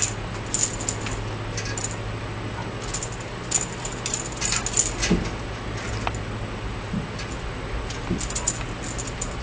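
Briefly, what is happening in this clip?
Small metallic jingling in short bursts as kittens bat at and tug on toys dangling from strings, with a few soft thumps of paws landing on the floor. A steady low hum runs underneath.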